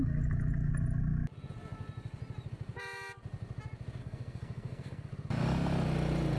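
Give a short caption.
Royal Enfield Himalayan 450 motorcycle engine running while riding, with steady noise from the ride.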